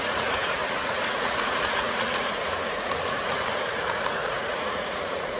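Lionel model train freight cars rolling past on the track: a steady rumble of metal wheels on the rails with light clicking, easing off near the end as the last car goes by.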